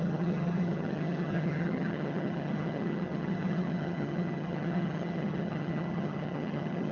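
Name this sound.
electric train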